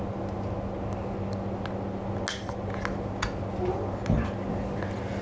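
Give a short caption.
Scattered sharp metallic clicks and taps from fingers working the ring-pull tab of a small cat-food can.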